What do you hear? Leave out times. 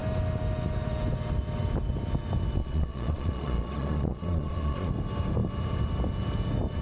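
Energica EsseEsse9 electric motorcycle under way.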